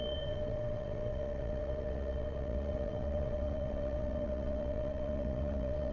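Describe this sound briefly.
Freight train locomotive cab while running: steady low rumble from the moving train with a constant hum from the locomotive's equipment.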